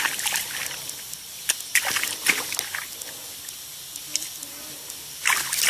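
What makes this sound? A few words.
water splashing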